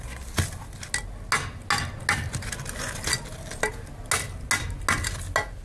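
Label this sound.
trowel on brick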